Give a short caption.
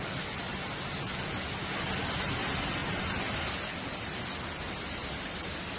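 Torrential rain and rushing floodwater.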